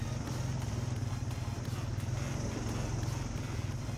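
ATV engine running steadily as the quad is ridden along a rough dirt trail, a low, even drone.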